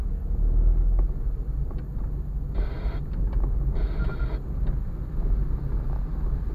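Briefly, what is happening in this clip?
Low, steady rumble of a car driving slowly over a rough, broken road, heard from a dashcam inside the cabin.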